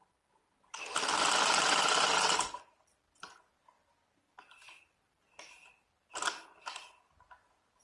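Sewing machine running for about two seconds, putting a short line of stitching across the ends of a waistband elastic to make it secure. A few light clicks and rustles of the work being handled follow.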